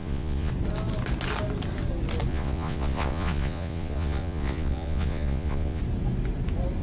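Shop ambience: a low steady hum with scattered light clicks and crinkling from handling as she browses the shelves.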